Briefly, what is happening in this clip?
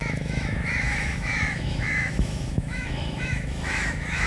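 A flock of birds calling over and over in short, harsh, caw-like calls, one after another, over a steady low background rumble.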